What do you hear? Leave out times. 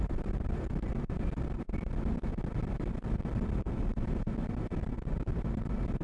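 Loud, steady road noise and engine hum inside a car's cabin at highway speed.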